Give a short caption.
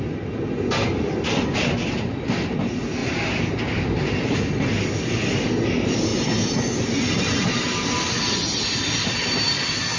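Container flat wagons of a freight train rolling past at close range: a steady rumble of wheels on rail, with sharp clacks where the wheels strike the rail joints and, now and then, a high squeal from the wheels.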